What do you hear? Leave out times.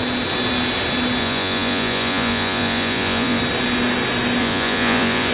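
Electric motor and propeller of an FPV model plane running steadily in flight, recorded aboard: a constant high whine over a low hum that pulses evenly, with air rushing past.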